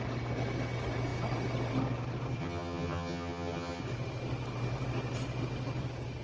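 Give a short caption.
Steady low machine hum with a thin, faint high whine over it, unchanging throughout.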